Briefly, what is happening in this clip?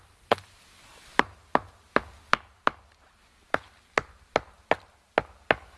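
A wooden stake being hammered into the ground.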